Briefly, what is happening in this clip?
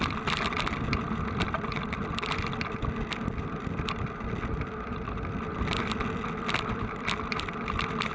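A vehicle engine running steadily at an unchanging pitch.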